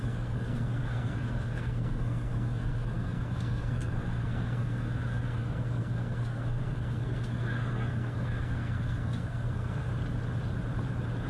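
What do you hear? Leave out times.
Steady low engine hum.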